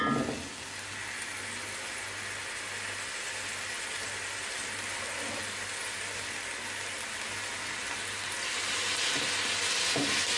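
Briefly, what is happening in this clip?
Chicken, carrot and cabbage sizzling in oil in a nonstick wok over raised heat while being stir-fried, with a silicone spatula scraping and tapping against the pan.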